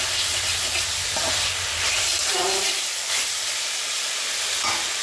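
A spatula stirring and scraping vegetables around a metal kadai, with frying oil sizzling underneath. The scrape strokes come irregularly over a steady sizzle.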